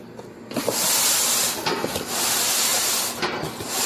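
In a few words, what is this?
scraping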